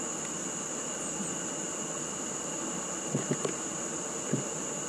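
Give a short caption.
Small birds landing and pecking at sunflower seeds on a wooden feeder floor.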